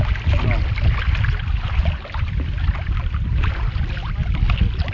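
Water lapping and splashing against a kayak's hull, with wind buffeting the microphone as a steady low rumble.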